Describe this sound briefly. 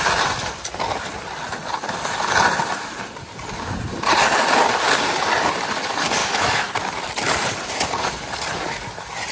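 Downhill skis hissing and scraping through chopped-up snow.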